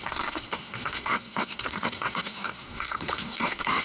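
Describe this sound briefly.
Water jet from a garden hose spattering onto wooden floor slats as they are hosed down.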